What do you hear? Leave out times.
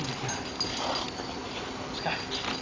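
An American bulldog panting and snuffling as it tugs at a toy, with scattered light knocks and rustles from paws and feet moving on leaf-strewn grass.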